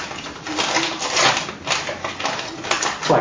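Wrapping of a trading-card pack crinkling and tearing as it is opened by hand, a dense run of crackles.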